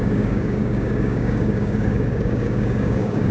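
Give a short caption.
John Deere riding lawn mower's engine running steadily under load while mowing grass, heard from the driver's seat. The engine is running well on its test mow after being brought back from not running.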